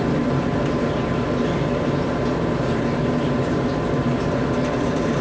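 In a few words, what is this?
background hum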